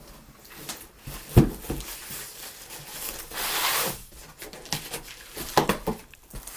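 Cardboard shipping box being opened by hand: flaps pulled back and scraping against each other. A sharp thump comes about one and a half seconds in, and a few knocks follow near the end.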